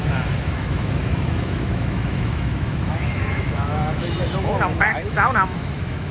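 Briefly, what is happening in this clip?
Steady low rumble of busy city road traffic, with motorbikes and cars passing close by, and people talking at intervals over it.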